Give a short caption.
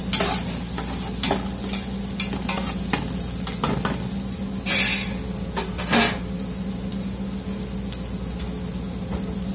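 Chopped garlic and onion sizzling in melted butter in a large aluminium pot.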